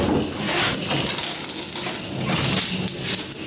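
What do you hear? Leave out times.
Wheeled metal trolley rattling and clinking in uneven bursts as it is pushed across a hard floor.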